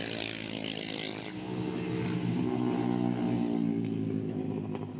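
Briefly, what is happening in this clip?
Several motorcycles riding past one after another, their engines revving and rising and falling in pitch as they come and go, often overlapping.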